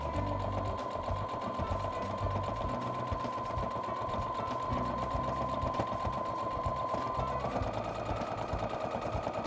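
Electric household sewing machine running steadily, stitching a seam through layers of plush fabric. Its motor whine spins up at the start and rises slightly in speed near the end.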